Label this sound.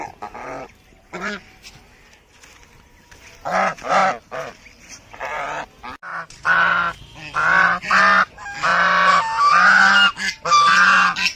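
goose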